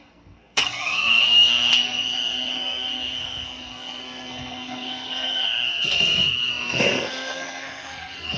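Electric hand mixer switched on about half a second in and running steadily with a high motor whine, its twin beaters churning flour into thick cake batter; the note shifts a little now and then as the load changes.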